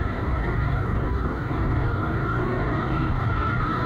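Motorcycle riding at a steady pace, its engine and road noise running evenly under wind on the microphone.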